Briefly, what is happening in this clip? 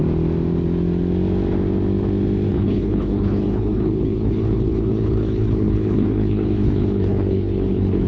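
Suzuki LT-R450 sport quad's single-cylinder four-stroke engine running under throttle.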